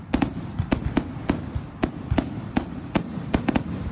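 Fireworks going off: a rapid, irregular run of sharp bangs, about three a second.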